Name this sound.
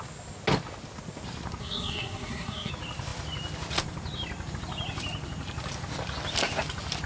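knocks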